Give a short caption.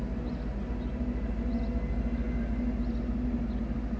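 Slovenian Railways class 610 Stadler FLIRT electric multiple unit pulling in, its traction motors whining in several tones that fall slowly in pitch as it slows.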